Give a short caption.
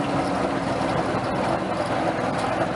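Small engine running steadily, powering a Christmas tree netting machine's chain conveyor as a tree is fed through.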